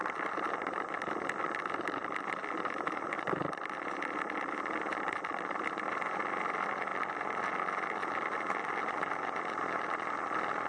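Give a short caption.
Motorcycle riding along a road as heard from a camera mounted on it: steady engine and wind rush.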